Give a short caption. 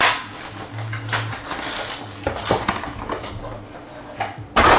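Shrink wrap crinkling and a cardboard trading-card box and its packs being handled and opened: scattered rustles, taps and clicks.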